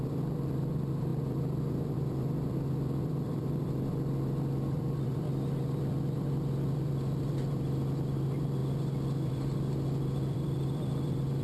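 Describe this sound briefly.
Helicopter engine and rotor noise heard from inside the cabin during lift-off and climb: a loud, steady low hum with a faint high whine creeping slowly upward in pitch.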